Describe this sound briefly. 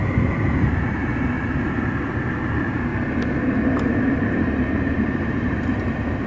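Steady running hum heard inside the cabin of a 2006 Mercedes E320 CDI with the engine on, with a few faint clicks from the centre-console buttons being pressed.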